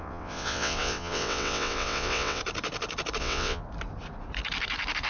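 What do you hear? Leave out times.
Spark plug scrubbed against a sandpaper disc in rapid back-and-forth strokes, sanding carbon off the plug to clean it. Two bouts of scratching.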